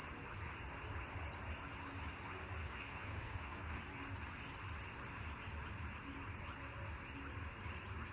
Mompós-Guataca, Mompós, Bolívar, Colombia - Ranas en la vía a Guataca
Al atardecer, en este sector inundaba del río Magdalena se escuchan los insectos, aves y ranas que habitan la zona.
May 2022